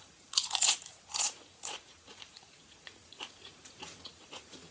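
A crunchy tortilla chip being bitten and chewed close to the microphone: a few loud crunches in the first two seconds, then quieter crunching chews.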